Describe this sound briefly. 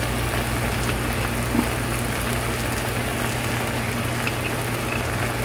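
Pan of eggplant and tomato sauce sizzling steadily on the stove, with a faint low hum beneath it.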